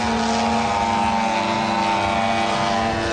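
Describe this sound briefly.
Desert Aircraft DA-85 single-cylinder two-stroke gas engine of a giant-scale RC Ultimate aerobatic biplane, running at power in flight with its pitch rising and falling as the plane manoeuvres.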